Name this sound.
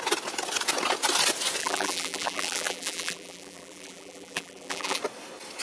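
plastic wrap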